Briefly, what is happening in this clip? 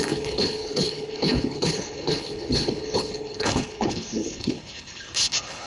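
Split bamboo poles being handled and knocked against a log.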